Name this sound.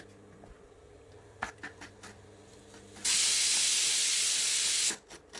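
knife chopping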